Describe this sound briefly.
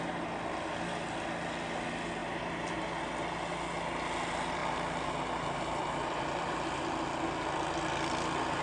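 Pickup plow truck's engine running steadily.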